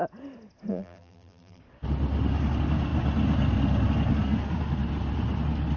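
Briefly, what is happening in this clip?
A few brief voice sounds.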